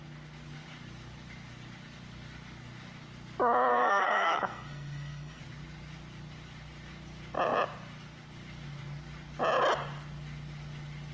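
Blue-and-gold macaw calling: one loud, wavering call about a second long, then two short squawks a few seconds apart.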